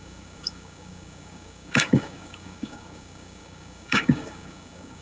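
Two pairs of computer mouse clicks, press and release, about two seconds apart, with near quiet between them.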